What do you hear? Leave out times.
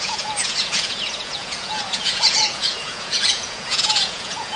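Maritacas (small Brazilian parrots) calling outdoors, giving clusters of short, high, falling calls with quieter gaps between. Under them run a steady high whine and a softer, lower call that repeats throughout.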